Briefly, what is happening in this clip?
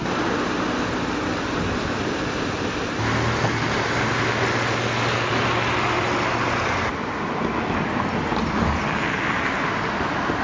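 Rushing water of a river in flood: a steady, even rush that shifts abruptly in tone several times.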